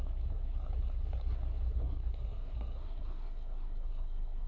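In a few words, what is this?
vehicle engine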